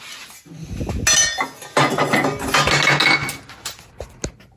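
Metal parts clinking and rattling as they are handled, with short ringing tones, for about two seconds past the first second, then a few single clicks.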